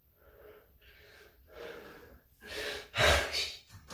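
A man breathing hard in quick, audible gasps from the strain of hanging from a pull-up bar, several breaths about every half second that grow louder, the loudest about three seconds in.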